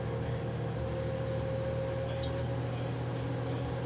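2007 New Flyer D40LF bus's 8.9-litre Cummins ISL diesel engine running steadily, heard from inside the passenger cabin, with a steady whine over the low engine hum.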